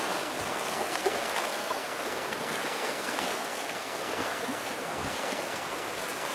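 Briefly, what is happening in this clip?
Fast, shallow river current rushing and splashing over stones, heard close to the water from a drifting boat: a steady rushing noise.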